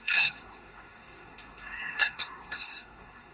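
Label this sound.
cat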